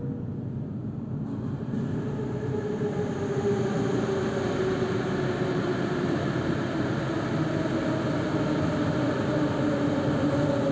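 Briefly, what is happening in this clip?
Moscow Metro train arriving at an underground station.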